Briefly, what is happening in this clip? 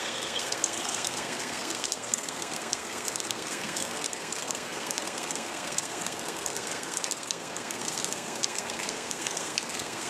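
Steady rain falling on a wooden deck and lawn: a constant patter of many drops.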